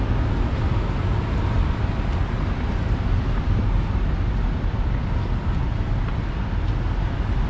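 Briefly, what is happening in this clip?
Steady city street ambience: a continuous low rumble of road traffic.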